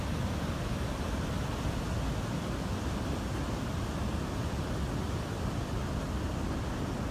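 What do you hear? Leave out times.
Water pouring over a dam's curved spillway and crashing into the churning pool below: a loud, steady rush of falling water.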